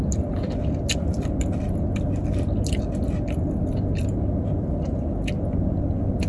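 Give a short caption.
Steady low hum of a parked car's idling engine and air conditioning, heard from inside the cabin. Scattered small clicks and scrapes of a plastic fork in a food cup, with some chewing, sit over it.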